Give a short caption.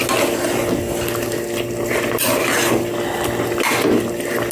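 A metal spoon scraping and knocking against a metal wok as chicken in sauce is stirred, in a handful of separate strokes. A steady low hum runs underneath.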